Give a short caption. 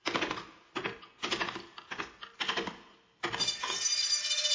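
Hammer striking a carving chisel into a bamboo root clamped in a vise.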